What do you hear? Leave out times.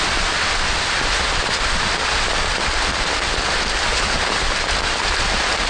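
Heavy tropical rain falling steadily on dense rainforest foliage and a wet trail, with many sharp, close drop hits.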